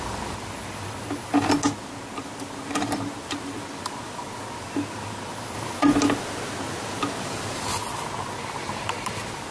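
A few scattered light clicks and knocks from handling a sewing machine and cloth, with the sharpest knock about six seconds in, over faint room noise.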